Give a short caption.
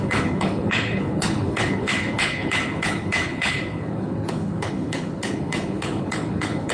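A steady rushing noise.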